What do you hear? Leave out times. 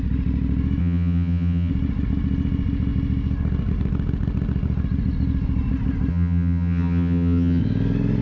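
Aprilia Dorsoduro 750's V-twin engine heard from the rider's seat while riding. Its note rises and falls with the throttle and gear changes.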